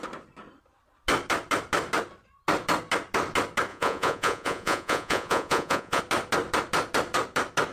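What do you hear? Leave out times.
Rapid tapping of a flat body-repair tool on the door of a Mitsubishi L300 van, working out a dent without damaging the paint.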